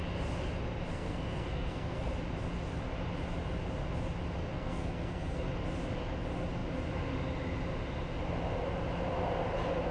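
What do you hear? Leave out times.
Tokyo Metro Marunouchi Line subway train running through a tunnel, heard from the cab: a steady rumble of wheels on rail.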